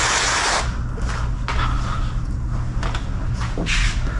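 A hand-pump spray bottle spritzing installation solution onto paint protection film in one short hiss lasting under a second, with a shorter, fainter spritz near the end. Between them come faint handling noises over a steady low hum.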